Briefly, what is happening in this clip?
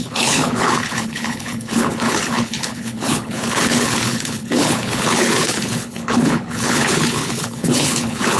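Hands squeezing and crumbling blocks of chalk into powder: dense, irregular crunching and crackling.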